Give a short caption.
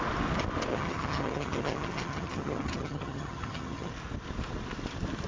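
Car tyre and road noise with wind rushing over the microphone as the car drives along.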